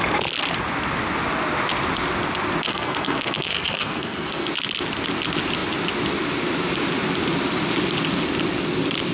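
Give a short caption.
Steady rolling and wind noise of a ride along paved streets and a park path.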